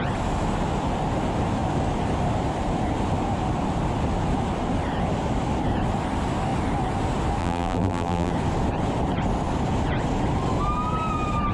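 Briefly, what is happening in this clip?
Loud, steady rush of whitewater rapids below a river ledge drop, heard from a kayak sitting in the churning water.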